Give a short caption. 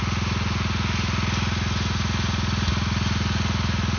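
A boom lift's engine running steadily at constant speed.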